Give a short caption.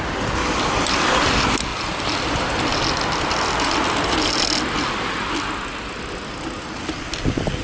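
Bicycle ride heard from a handlebar-mounted camera: a steady low rumble of wind and ride vibration, with frequent knocks and rattles as the bike goes over bumps in the path.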